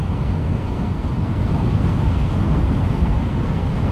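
Steady wind rush and engine drone of a sport-touring motorcycle cruising at highway speed, with wind buffeting the rider's helmet-mounted microphone.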